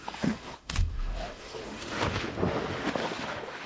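Irregular splashing and sloshing of shallow pond water as a Labrador retriever and then a person in waders wade through it, with a sharp knock about a second in.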